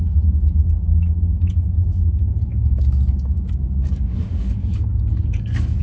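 A person chewing and biting into Popeyes fried chicken, with scattered small crunches and clicks over a steady low hum.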